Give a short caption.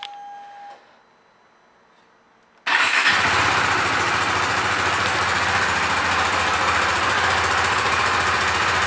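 A click and a brief steady tone.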